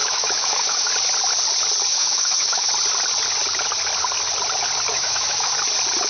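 Running water trickling steadily, a fine hiss sprinkled with tiny splashes, fading in at the start and fading out near the end.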